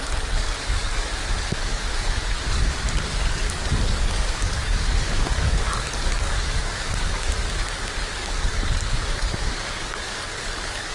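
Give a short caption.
Steady rain falling on a shallow pool, with scattered sharp ticks of single drops over an even hiss and a low rumble that swells and fades.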